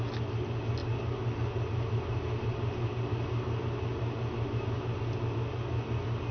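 Steady low mechanical hum with an even hiss over it, the background of a small workshop room, with a couple of faint ticks near the start.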